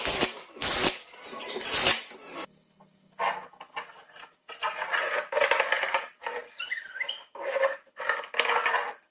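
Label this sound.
cordless drill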